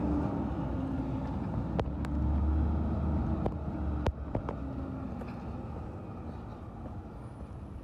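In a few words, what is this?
garbage truck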